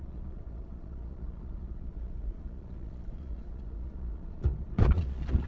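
Steady low hum of a car idling, heard from inside the cabin. About four and a half seconds in come a few loud thumps and knocks.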